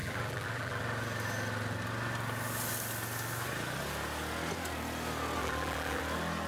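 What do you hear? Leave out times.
Side-by-side UTV's engine running as it drives over rough, grassy ground. The engine note shifts abruptly several times.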